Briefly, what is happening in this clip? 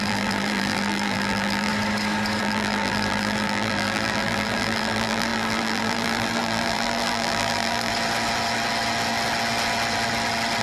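Quad (ATV) engine running at a steady, even pitch while cruising on the road, with wind and road noise.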